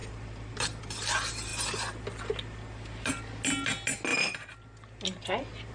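A metal spoon stirring a liquid mixture in a stainless steel mixing bowl, clinking and scraping against the bowl. A quick run of sharper ringing clinks comes about three and a half seconds in.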